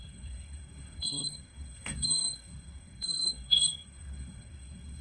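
Heat press timer beeping at a high pitch, three beeps about a second apart and then a shorter fourth, signalling the end of the timed press. A single click falls between the first two beeps.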